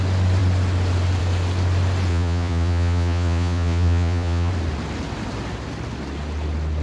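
Small boat's outboard motor running at low speed, a steady low hum under a constant rushing noise of wind and water. About five seconds in the engine note drops away briefly, then settles again a little lower.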